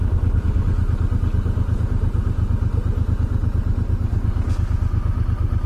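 Honda Deauville's V-twin engine running steadily, a rapid, even pulsing beat.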